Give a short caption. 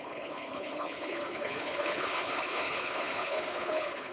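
Bosch GSB 21-2 RCT corded impact drill, mounted in a drill stand, starting up and running at low speed with a steady motor whine. The pitch shifts a few times.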